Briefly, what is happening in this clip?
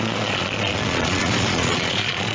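International Harvester diesel tractor engine running steadily.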